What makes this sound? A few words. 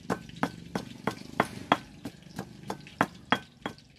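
mortar and pestle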